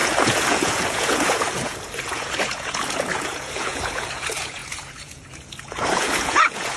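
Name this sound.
dog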